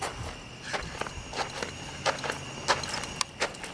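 Footsteps of a person skipping in across pavement: a series of light, irregularly spaced steps over a faint steady hum.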